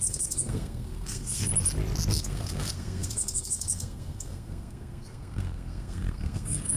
I've spent the past couple of months recording hummingbirds. I've got about 7 hours worth now. This is a really active 4 minute clip I just got this morning.
It's a trinaural recording from an array I designed myself.